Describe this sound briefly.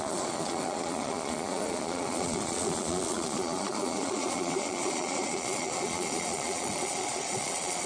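Severn Lamb 0-6-2 narrow-gauge steam locomotive hissing steam as it starts away.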